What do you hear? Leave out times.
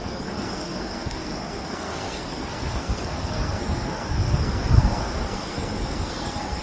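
A steady, high-pitched insect chorus drones on without a break.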